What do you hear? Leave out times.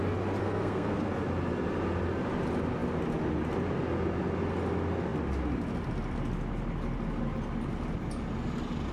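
Dennis Dart SLF single-deck bus's diesel engine heard from inside the saloon, running steadily with a few sharp clicks.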